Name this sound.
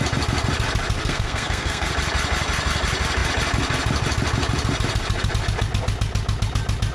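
lawn tractor engine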